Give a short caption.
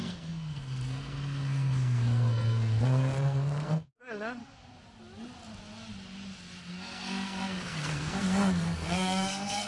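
Rally cars at speed on a gravel special stage, in four short segments cut apart abruptly: each engine revs hard, its pitch climbing and dipping repeatedly as the driver accelerates and lifts through gear changes, with tyre noise on the loose surface.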